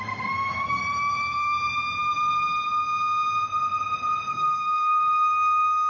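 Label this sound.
siren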